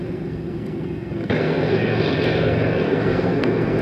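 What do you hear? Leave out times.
Steady drone of engines and machinery around a fishing boat and quay cranes, with scattered light clicks and knocks.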